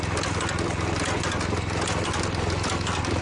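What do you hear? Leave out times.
Mitsubishi GM132 4 hp OHV petrol engine of a walk-behind mini reaper running steadily, with a fast mechanical clatter over the engine note.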